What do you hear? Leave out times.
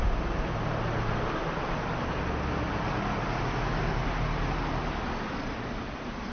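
Street traffic.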